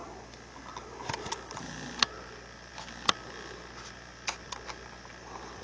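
Handheld camera handling noise: a few scattered, sharp clicks and ticks over faint background hiss, the loudest about two and three seconds in.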